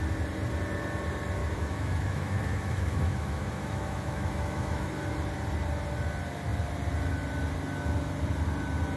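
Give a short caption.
Tube ice machine running: its refrigeration compressor and pumps make a steady hum with several steady tones.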